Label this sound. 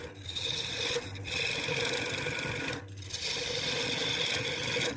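wood lathe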